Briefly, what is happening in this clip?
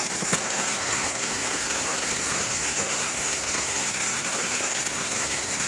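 A heavy hailstorm: hailstones and rain pelting a paved street in a dense, steady, loud hiss and clatter.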